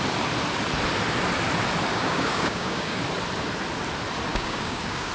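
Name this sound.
stream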